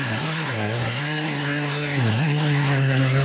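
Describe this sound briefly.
Stihl 661 two-stroke chainsaw with a 36-inch bar, run on an Alaskan chainsaw mill, working under load as it rips a slab along a log. The engine note wavers with the load.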